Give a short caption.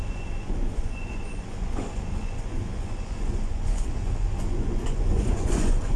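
Cabin noise of a Volvo B8L double-decker bus on the move, heard from the upper deck: a steady low rumble of diesel engine and road noise with rattles and clicks from the body.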